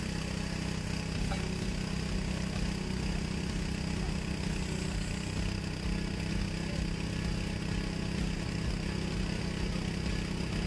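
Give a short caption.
An engine running steadily at idle: an even, unchanging low hum with no revving.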